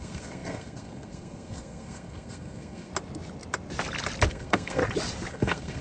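Spinning reel being worked, with tackle clicking and knocking in a fishing boat, over a steady low hum. The sharp clicks and knocks gather in the second half.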